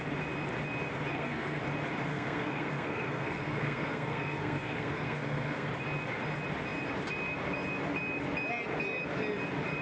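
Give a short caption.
Popcorn production machinery running steadily: a geared electric motor turns the stirrer in a stainless-steel pan, and popcorn tumbles against the metal.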